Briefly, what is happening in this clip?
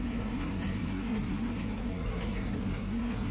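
JCB backhoe loader's diesel engine running steadily as the backhoe digs and loads earth, with a few faint knocks along the way.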